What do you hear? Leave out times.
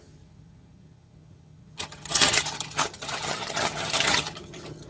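Ashford drum carder being hand-cranked.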